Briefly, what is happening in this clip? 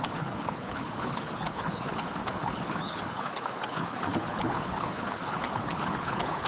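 Miniature-railway passenger carriages rolling past on the track: a steady rumble of small steel wheels on rail with a rapid, continuous clatter of clicks from wheels passing over rail joints.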